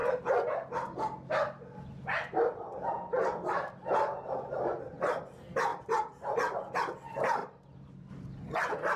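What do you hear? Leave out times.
Dogs in kennel runs barking on and off.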